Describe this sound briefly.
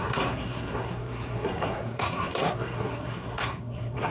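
Two Beyblade Burst spinning tops, Epic Evipero and Lost Luinor, whirring in a plastic stadium, with sharp clacks each time they strike each other.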